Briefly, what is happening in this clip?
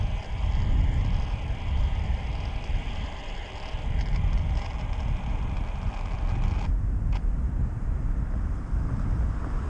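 Wind buffeting a moving camera's microphone, with road rumble from riding along a road.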